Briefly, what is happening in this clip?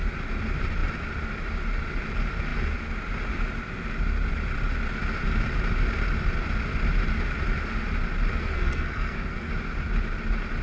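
BMW F650GS motorcycle riding steadily along a gravel road.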